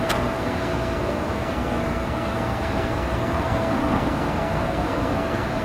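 Steady low rumble with a faint constant hum, like machinery running without change, and two light clicks close together near the start.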